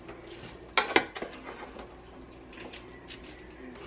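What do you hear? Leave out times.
A metal spoon stirring caramel-coated popcorn in a roasting pan.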